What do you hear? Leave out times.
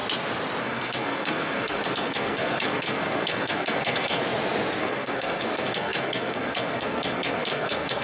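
Small plastic toy car's geared motor clicking and whirring as a hand pushes it back and forth over a hard surface.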